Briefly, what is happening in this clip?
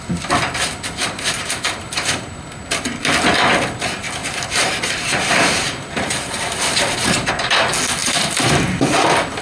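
Chicken-wire mesh being worked by hand against foam board.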